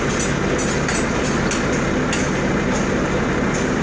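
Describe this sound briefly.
Heavy diesel engine idling steadily, with a few sharp metallic clinks and knocks over it.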